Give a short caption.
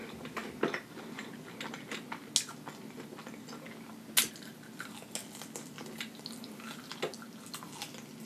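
Close-up chewing and biting of breaded fried chicken wings.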